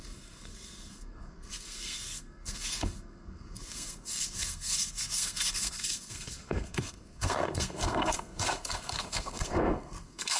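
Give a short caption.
Workshop handling noise: scattered clicks and knocks with stretches of scraping as a paintbrush scrubs the wet steel machete blade in a plastic tray.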